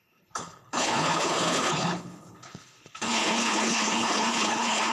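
Electric countertop blender liquidising chunks of peach, mint leaves and water. It starts about a second in and runs for about a second, drops away, then starts again near the three-second mark and runs steadily at full speed with an even motor hum.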